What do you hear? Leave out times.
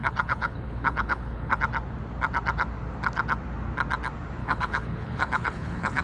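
A gull calling an alarm call.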